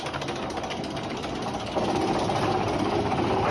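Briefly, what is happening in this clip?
Big Thunder Mountain Railroad mine-train roller coaster heard from on board: steel wheels rumbling and rattling on the track, with the clatter of the chain lift as the train climbs.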